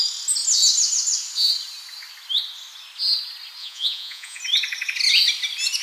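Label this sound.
songbirds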